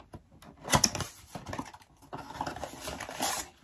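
Cardboard advent calendar door being opened and a small product box pulled out: a sharp tap about a second in, then a second or so of rustling and scraping cardboard.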